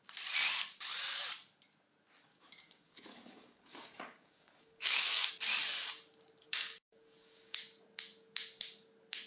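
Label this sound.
power drill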